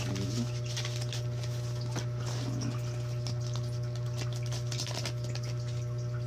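Folded paper banknotes being unfolded and handled: dry crinkling and rustling with many small crackles, over a steady low hum.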